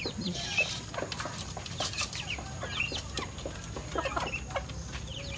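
Free-range native chickens, a hen with chicks, clucking in many short, scattered calls.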